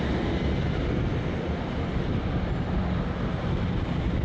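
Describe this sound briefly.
Steady road traffic noise: cars driving past close by, engines and tyres on the road.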